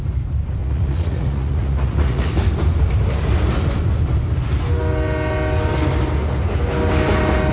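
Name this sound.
train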